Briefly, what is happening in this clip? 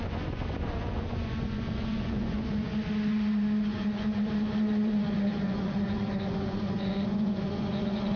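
Traxxas Aton quadcopter drone's motors and propellers whirring with a steady hum, the pitch drifting up and down a little as the motors change speed in flight.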